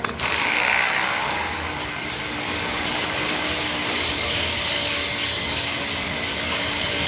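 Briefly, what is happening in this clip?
Steady mechanical noise from work on a bumper-car floor platform, opening with a quick run of clicks and ending in a scatter of knocks and taps.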